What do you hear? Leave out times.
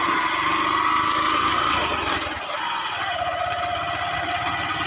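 Motorcycle engine running while riding along a rough dirt road, its pitch rising and falling.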